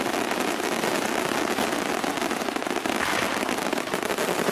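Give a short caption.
Fireworks barrage: a dense, unbroken run of rapid bangs and crackling, the closing salvo of a display.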